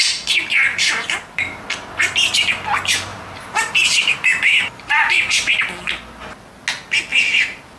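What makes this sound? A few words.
budgerigar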